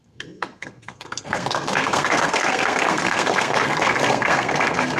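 Audience applauding: a few scattered claps about half a second in, swelling within a second into steady applause.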